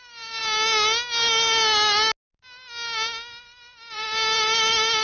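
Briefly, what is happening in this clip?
Mosquito wing whine: a thin, high buzz at a steady pitch that swells and fades several times.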